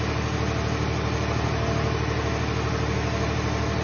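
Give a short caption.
Mobile car baler's power unit running steadily with several even tones while its hydraulic grapple crane lifts a scrapped car over the press chamber.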